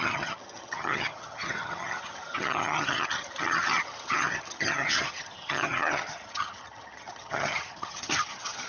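Dogs play-fighting, vocalizing in repeated short bursts, loudest about five and a half seconds in, with a brief lull just after before a few more bursts.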